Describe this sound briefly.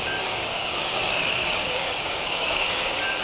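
Several radio-controlled mini cars racing on a carpet track, their motors and gears making a steady whine that rises and falls as they speed up and slow down.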